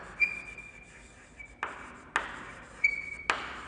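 Chalk writing on a blackboard: scratchy strokes with sharp taps as the chalk strikes the board, and a thin high chalk squeak three times.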